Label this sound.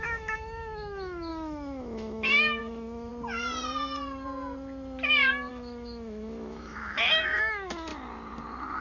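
kitten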